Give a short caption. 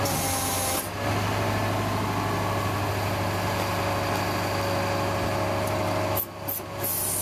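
A 1999 International digger derrick truck's engine runs steadily at raised revs, driving the hydraulics while the outriggers are worked.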